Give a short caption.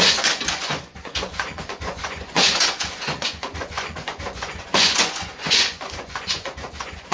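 MHP VPLUG frame assembly machine underpinning stretcher-bar frames with V-nails.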